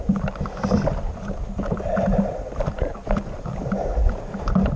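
Footsteps crunching through snow with gear rustling, and a few sharp clicks scattered through.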